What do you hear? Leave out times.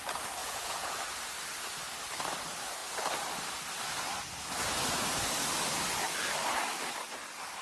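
Skis hissing and scraping over ungroomed snow.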